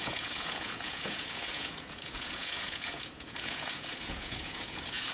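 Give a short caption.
A cardboard shipping box being opened by hand and a backpack in a clear plastic bag pulled out of it, the plastic wrapping crinkling continuously against the cardboard, with small knocks of the box flaps.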